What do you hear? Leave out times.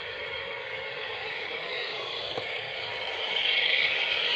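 Radio-controlled model trucks driving, their small electric motors and gears whirring with some rattle, growing louder as they come closer.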